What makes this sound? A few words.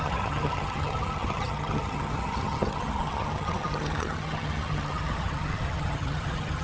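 RC crawler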